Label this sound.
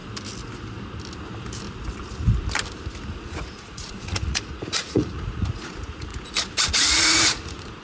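power drill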